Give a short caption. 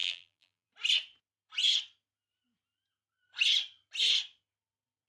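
A baby macaque crying: about a dozen short, shrill cries, often in pairs.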